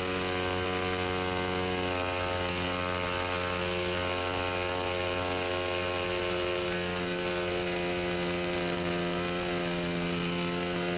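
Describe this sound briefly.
Sig Kadet Senior model airplane's engine running at steady throttle, heard close up from on board.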